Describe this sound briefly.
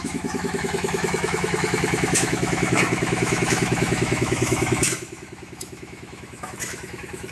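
Concrete-block (batako) press running on its electric vibrator motor: a steady, fast-pulsing machine hum.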